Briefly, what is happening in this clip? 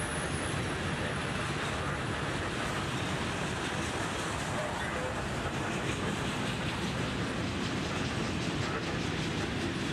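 Freight train cars rolling past at close range: a steady, unbroken rumble of wheels on rail.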